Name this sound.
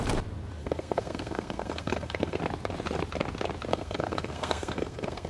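footsteps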